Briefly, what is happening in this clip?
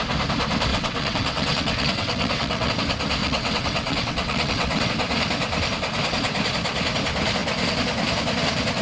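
A 2 ft gauge steam locomotive running past with its train of carriages.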